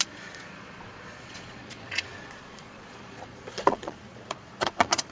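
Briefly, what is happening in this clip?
Scattered sharp metallic clicks and clinks of a 7 mm socket tool working the screws that hold a truck's instrument cluster.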